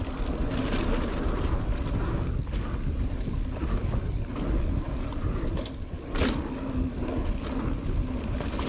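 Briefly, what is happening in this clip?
Mountain bike riding fast along a dirt singletrack: a steady rush of wind over the camera microphone, with tyre noise and frequent short rattles and knocks from the bike over bumps.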